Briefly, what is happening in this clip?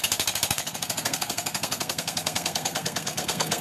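Petter stationary diesel engine running just after start-up.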